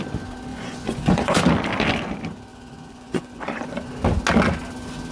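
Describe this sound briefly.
Scattered sharp clicks and knocks from a wooden toy railway set being handled, as a toy engine is moved along the wooden track pieces.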